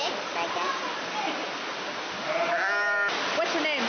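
A sheep bleating: one wavering call about two and a half seconds in, with a shorter call near the end, over a steady rushing background noise.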